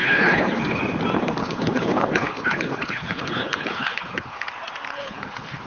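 Rugby players shouting and calling across the pitch, several raised voices in short bursts, over a low uneven rustle with scattered clicks.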